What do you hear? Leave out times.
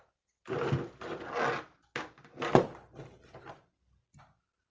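Small plastic action-camera parts and packaging being handled on a tabletop: a run of knocks, scrapes and rustles.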